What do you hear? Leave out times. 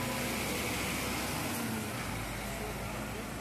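Double-decker coach driving past close by and pulling away.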